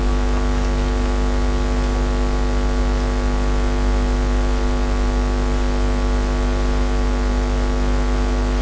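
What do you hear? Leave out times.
Steady electrical mains hum with a buzz of many overtones in the recording, running at an even level while the mouse-driven modelling work goes on without narration.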